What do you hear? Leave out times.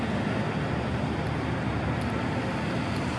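MTU diesel engines of a high-speed catamaran ferry running at low speed as it manoeuvres in to berth: a steady rumble that grows gradually louder as the vessel comes close.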